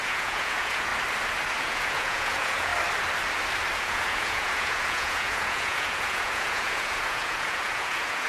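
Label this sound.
applause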